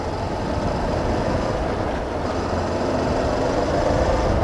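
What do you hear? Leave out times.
Honda CB500X parallel-twin motorcycle engine running while riding, mixed with wind rushing over the helmet-side microphone, growing gradually louder.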